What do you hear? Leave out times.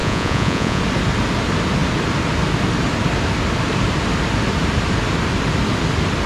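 Fast-flowing rocky river rushing over stones: a loud, steady wash of water noise.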